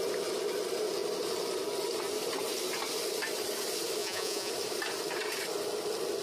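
Food sizzling on a large round flat pan while a metal spatula scrapes and taps against it, with short knocks from about one and a half seconds in until nearly the end.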